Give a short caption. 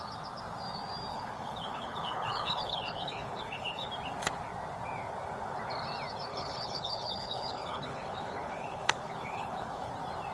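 Outdoor dawn chorus.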